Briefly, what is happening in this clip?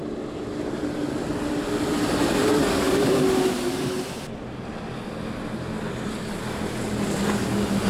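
High-performance powerboats running at speed on a river, engines steady at high revs.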